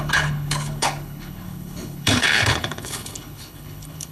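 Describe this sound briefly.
A kitchen knife scraping and clicking as garlic cloves are peeled by hand, with peeled cloves dropped into a ceramic bowl giving light clinks.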